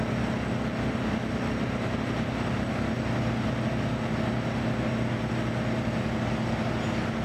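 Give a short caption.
Tracked demolition excavator's diesel engine running steadily under hydraulic load as its grab tears at a building, with the crunch and clatter of breaking debris and a few sharp knocks.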